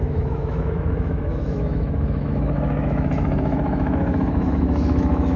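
Robinson R44 helicopter approaching, the rapid beat of its rotor blades and engine hum growing steadily louder as it nears.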